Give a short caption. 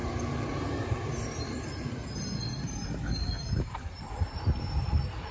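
Side-loader garbage truck driving off, its engine noise fading as it moves away, with short faint squeals from its brakes.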